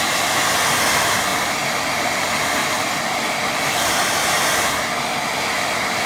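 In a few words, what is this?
hair dryer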